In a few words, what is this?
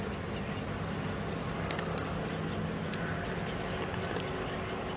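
motor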